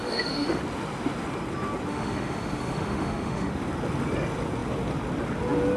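Steady low rumble of wind on the microphone over outdoor background noise by the water, with no distinct event standing out.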